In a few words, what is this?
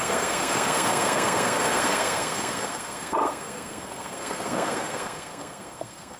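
ocean waves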